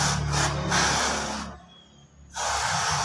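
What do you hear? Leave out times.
Aerosol cleaner sprayed through a straw nozzle onto a disc brake pad.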